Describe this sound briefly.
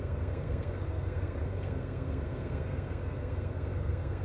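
Steady low rumble of an idling car engine heard from inside the cabin, with a few faint clicks of eating over it.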